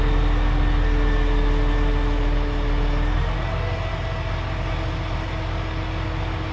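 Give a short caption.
Crane truck's engine running steadily while the boom lifts a rooftop unit.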